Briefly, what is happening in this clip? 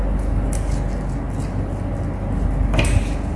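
Fresh arugula (gergir) stems being snapped and pinched off by hand: scattered crisp snaps with leaf rustle.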